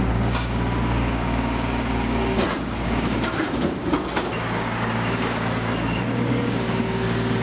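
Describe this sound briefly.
John Deere 27D compact excavator's diesel engine running steadily, with scraping and clattering as its bucket digs into crushed gravel. The engine note shifts abruptly several times.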